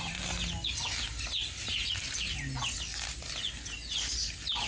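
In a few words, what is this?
bird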